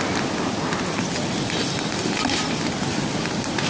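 Brush-pile bonfire crackling, with scattered sharp pops and one louder crack about halfway through.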